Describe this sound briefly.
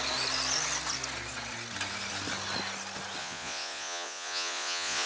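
Electric off-road RC buggies with 540-size brushed motors racing, their motors whining high and rising and falling in pitch as they speed up and slow.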